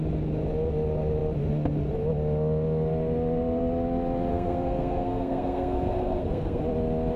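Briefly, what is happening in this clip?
BMW S1000RR inline-four engine and exhaust under way, heard from the rider's seat. The pitch rises and falls several times as the throttle opens and closes through the gears.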